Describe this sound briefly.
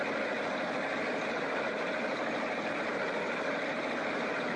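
Cigarette offshore powerboat's inboard engines idling steadily, with no change in pitch or speed.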